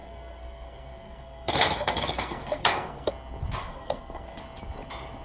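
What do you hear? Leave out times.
Rustling and scuffing as a player pushes through camouflage netting, in two irregular bursts.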